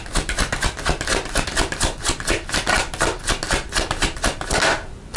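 A tarot deck shuffled by hand: a quick, dense run of soft card clicks and flicks, with one louder snap of the cards near the end.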